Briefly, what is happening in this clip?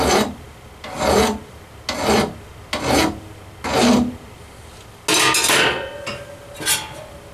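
Ratchet wrench clicking as a bolt is worked on an evaporator fan motor mount.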